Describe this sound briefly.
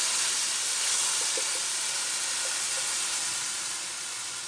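Blended pepper and tomato purée hissing and sizzling in hot olive oil with onions, the hiss slowly dying down as it settles, with a few faint ticks of a spoon stirring.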